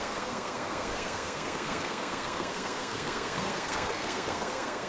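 Shallow mountain creek running over rocks: a steady rushing wash of water, with a few short soft knocks along the way.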